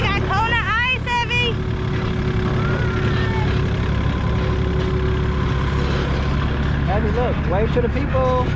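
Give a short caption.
Farm tractor pulling a hayride wagon: the engine's steady low running and the wagon rolling along. Short bursts of riders' voices come in a few times in the background.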